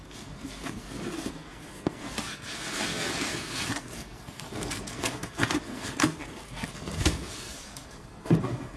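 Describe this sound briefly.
Cardboard shoebox and its packing being handled: the lid lifted off, irregular rustling and crinkling, with scrapes and sharp knocks as the sneakers are taken out.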